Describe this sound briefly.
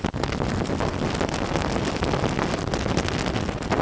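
Stick-welding arc from a Tenya CUT50 inverter in stick mode set to 120 amps, crackling steadily as the electrode burns along the steel plate.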